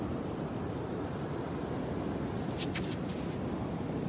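Steady low rumble of wind buffeting a phone's microphone over churned-up ocean surf, with two short clicks about three seconds in.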